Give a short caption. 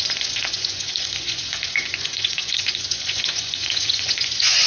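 Sliced onion and a green chili sizzling and crackling in hot olive oil in a metal kadhai, stirred with a steel ladle that scrapes the pan.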